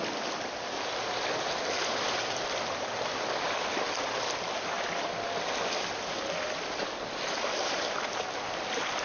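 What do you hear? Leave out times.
Water rushing and splashing in the wake of a large San Lorenzo motor yacht under way through rough inlet waves, a steady churning wash with wind.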